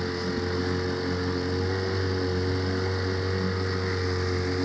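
Johnson Sea-Horse two-stroke tiller outboard motor running at a steady throttle while the boat is under way, a constant even drone with water noise from the wake.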